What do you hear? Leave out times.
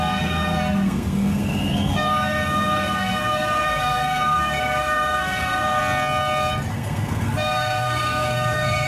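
Car horns held in long, steady blasts that cut out briefly a few times, with a siren wailing up and down over them. Engines rumble low underneath.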